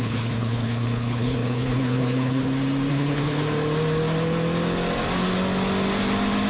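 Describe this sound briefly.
Renault 5 Turbo 2 race car's mid-mounted turbocharged four-cylinder engine at racing speed, heard from inside the cockpit.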